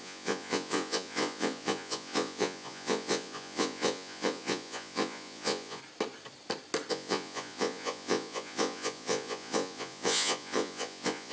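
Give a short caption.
Commodore VC-1520 four-colour pen plotter drawing a curve.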